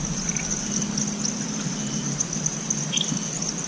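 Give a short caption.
Steady high-pitched evening insect chorus, a continuous chirring with a faint flutter.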